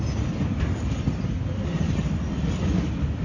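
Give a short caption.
Freight train of flat wagons passing close by.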